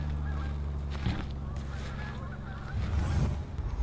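Geese honking faintly in the distance over a steady low rumble, with a single sharp click a little over a second in.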